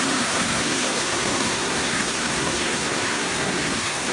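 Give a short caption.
Steady rush of water from a waterfall spilling over rocks into a stream.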